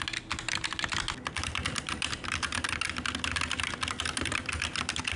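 Fast typing on a Roccat Vulcan II Mini Air keyboard with Titan II optical switches, a dense run of quick key clacks. It is first played with the stock keycaps, then from about one and a half seconds in with semi-transparent PBT keycaps.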